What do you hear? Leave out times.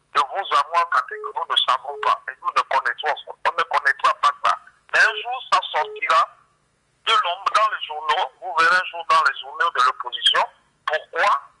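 A caller's voice speaking over a telephone line, thin and narrow-sounding, in steady phrases broken by short pauses. A faint low hum on the line shows in the gaps.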